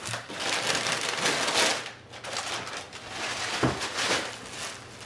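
Crumpled packing paper and plastic air-pillow wrapping crinkling and rustling as hands dig through a cardboard shipping box, loudest in the first two seconds. A single light knock about four seconds in.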